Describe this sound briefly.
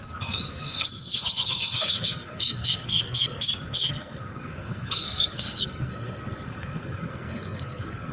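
Brahminy kite calling.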